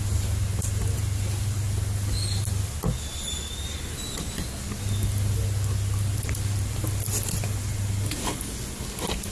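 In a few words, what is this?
cable connector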